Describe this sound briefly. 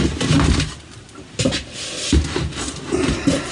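Vinyl records in their sleeves being handled and sorted through in a cardboard box.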